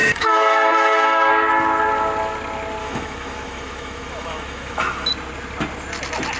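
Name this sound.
crossing bell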